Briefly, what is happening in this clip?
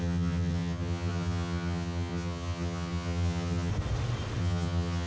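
Heavy monsoon rain pouring down steadily onto a waterlogged road.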